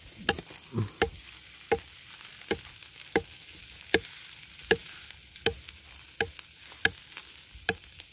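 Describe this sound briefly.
Meat sizzling on a wire grill over wood embers: a steady hiss.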